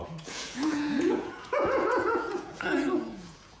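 Garbled, muffled voices of people trying to talk through mouthfuls of oversized bubblegum, rising and falling in pitch, with a louder, higher wavering stretch about halfway through.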